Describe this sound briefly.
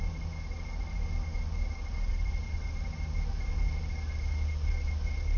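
Steady low rumble with a constant high-pitched whine running through it: continuous background noise on a nest-camera microphone, with no eagle calls.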